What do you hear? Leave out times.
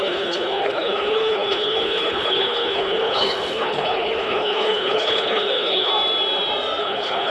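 Continuous voices, a dense steady layer throughout.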